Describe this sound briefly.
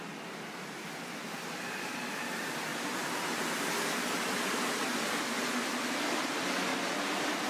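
Rubber-tyred Montreal Metro train pulling out of a station: its motors whine, rising in pitch as it speeds up, over a rush of running noise that grows louder.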